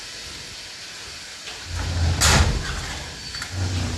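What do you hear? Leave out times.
An interior door being opened.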